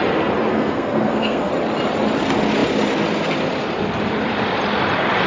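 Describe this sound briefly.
Trucks passing on a highway: the roar of one going by eases off.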